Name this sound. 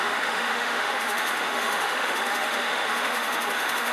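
metal lathe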